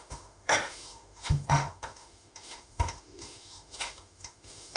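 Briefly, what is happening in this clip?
Hands kneading a ball of oiled maida dough in a stainless steel bowl: irregular soft slaps and presses of the dough.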